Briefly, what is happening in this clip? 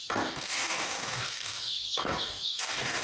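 Many newly hatched chicks peeping continuously in a dense, high-pitched chorus.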